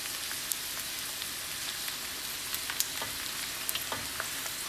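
Pork back fat chicharon deep-frying in a wok of hot rendered pork lard: a steady sizzle with scattered sharp pops and crackles.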